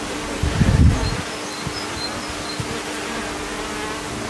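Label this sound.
bee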